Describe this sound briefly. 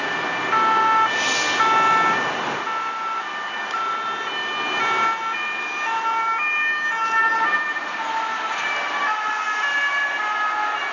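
French two-tone emergency siren alternating between a high note and a low note.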